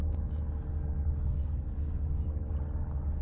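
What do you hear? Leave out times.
Steady low motor hum.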